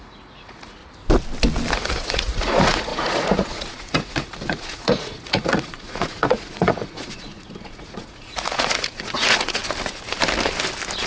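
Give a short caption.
A grass-catcher bag's wire frame and mesh fabric being handled and hooked onto the plastic rear of a Ryobi 40-volt cordless mower.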